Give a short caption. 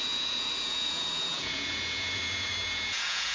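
Cordless drill running under load, its cutter bit drilling out spot welds in a steel body seam, with a high squeal from the cut that shifts in pitch several times.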